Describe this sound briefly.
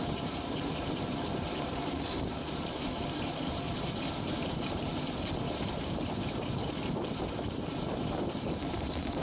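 Wind rushing over the microphone of a camera mounted on a road bike riding at about 38 km/h: a steady, dense, loud rumble.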